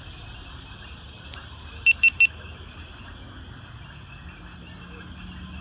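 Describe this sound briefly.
GoPro Hero9 Black action camera beeping as its buttons are pressed.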